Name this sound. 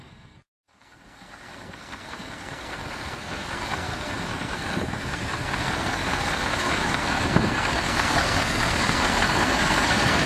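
truck engine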